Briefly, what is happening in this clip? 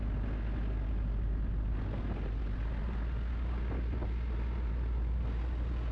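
A small fishing boat's inboard engine running under way, a steady low drone.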